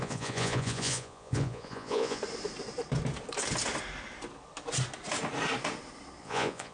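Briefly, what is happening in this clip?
Handling noises from a computer monitor and its packaging: uneven rustling and scraping, with several sharp knocks.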